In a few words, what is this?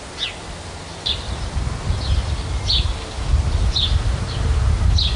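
bird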